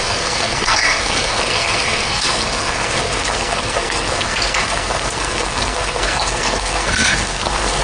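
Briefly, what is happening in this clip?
Tomato sauce with olive oil and olives simmering in a frying pan: a soft, steady sizzle with scattered pops from bursting bubbles, and a couple of sharper clicks.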